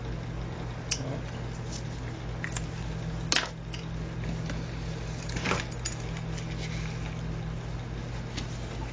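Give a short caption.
A steady low hum with scattered clicks and light knocks as tools and a rubber bicycle inner tube are handled on a workbench.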